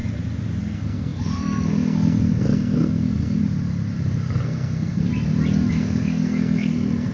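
An engine running steadily with a low hum, a little louder from about a second in, with a few faint higher calls over it.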